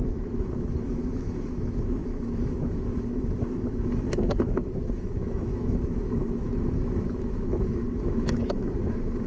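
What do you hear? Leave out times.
Steady rumble of wind and tyre noise on the microphone of a camera riding on a bicycle moving up a paved road.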